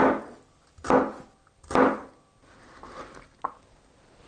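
Chef's knife chopping yellow bell pepper on a cutting board: three sharp chops about a second apart, then softer scraping sounds as the diced pieces are gathered by hand.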